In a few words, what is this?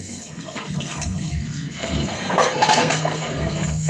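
dishes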